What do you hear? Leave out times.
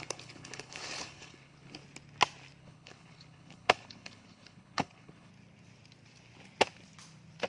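A hoe chopping into soil among dry leaves and twigs.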